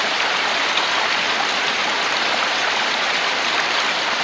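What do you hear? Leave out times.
Small forest stream trickling down over rocks: a faint, steady rush of running water with no breaks.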